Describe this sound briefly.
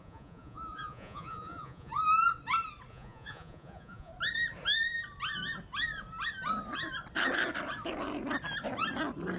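Goldendoodle puppies yipping and whining in a quick run of short, high-pitched cries while they play-wrestle, the protest of a puppy telling a rougher playmate to stop.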